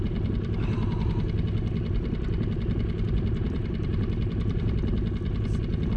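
A small boat motor running steadily, a low even drone with a fine regular pulse.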